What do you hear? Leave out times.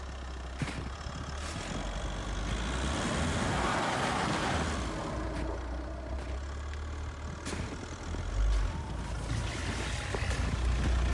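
Volkswagen Amarok pickup driving slowly through deep snow, its engine running low and steady.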